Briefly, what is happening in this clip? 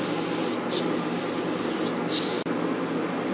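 Airbrush compressor running with a steady hum while the airbrush hisses.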